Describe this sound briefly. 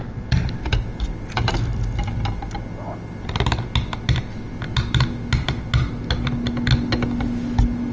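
Steel carving knife cutting into a soft seal stone clamped in a brass seal vise: irregular sharp clicks and scrapes as chips break from the stone.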